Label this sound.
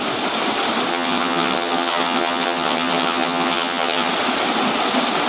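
rain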